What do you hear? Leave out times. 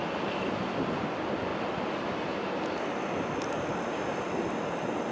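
Steady rush of wind and rolling rail noise, heard from the open door of a moving passenger train.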